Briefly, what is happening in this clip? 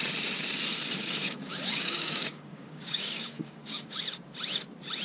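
Axial UTB18 Capra mini crawler's electric motor and geared drivetrain whining in throttle bursts, the wheels spinning freely while the truck lies flipped.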